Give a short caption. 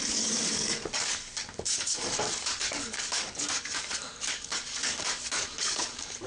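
Paper being handled and crumpled: a dense, irregular run of crackles and clicks.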